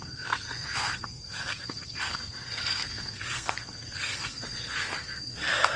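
Footsteps walking on a wet, muddy dirt path, about two steps a second, over a steady high-pitched drone of insects.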